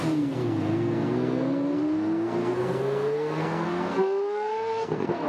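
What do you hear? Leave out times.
Ferrari V8 sports car engines accelerating hard, the pitch climbing and dropping back at each upshift several times.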